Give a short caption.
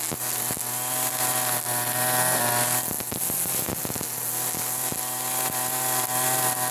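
TB43 two-stroke brush cutter running with a 2.4 mm nylon-line trimmer head, cutting grass.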